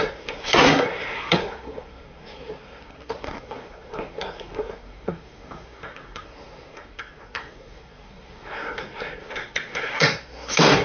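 Metal clicks and knocks from a bearing puller being turned with a wrench on a Shimano Hollowtech II bottom bracket cup held in a vise, as the old cartridge bearing is worked out. A few sharp knocks come at the start, faint scattered ticks follow, and louder knocks come again near the end.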